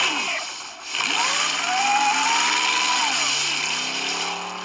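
Ford Bronco 4x4 engine revving as the truck powers through deep mud, wheels spinning and spraying mud. There is a short break about a second in, then the engine note climbs steadily.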